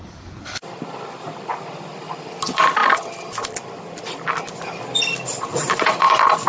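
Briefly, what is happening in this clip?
Hands handling and turning a cylindrical can with a metal rim: scattered light clicks and taps.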